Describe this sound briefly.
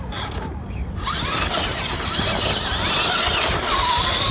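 Electric motor and gear drivetrain of a scale RC rock crawler whining in several bursts of throttle as it climbs rock, the pitch wavering with load.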